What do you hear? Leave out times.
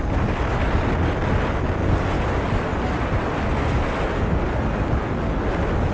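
Steady loud rush of wind buffeting the microphone of a moving motorcycle at road speed, with the bike's engine running low underneath.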